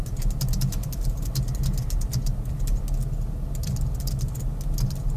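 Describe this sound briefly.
Computer keyboard being typed on: quick, irregular keystroke clicks, over a steady low hum.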